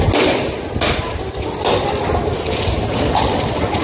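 A few sharp knocks or taps at uneven gaps, roughly one a second, over a steady background hiss.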